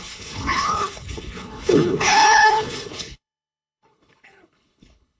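A domestic cat meowing three times in quick succession, the third call the loudest and longest; the sound cuts off abruptly about three seconds in.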